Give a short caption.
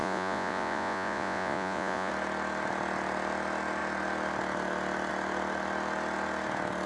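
Small Honda portable generator's engine running at a steady speed, an even unbroken hum.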